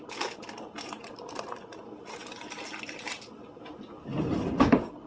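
Paper butter wrapper crinkling and rustling in quick crackles as the butter is unwrapped, followed about four seconds in by a louder swishing thud from the pot.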